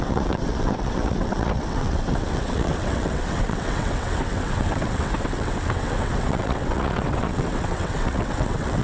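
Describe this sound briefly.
Wind buffeting the microphone of a moving car, with steady road and engine noise underneath.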